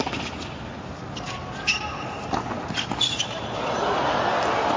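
Tennis rally on a hard court: racket strokes on the ball a second or so apart, with sneakers squeaking. The crowd noise swells about four seconds in.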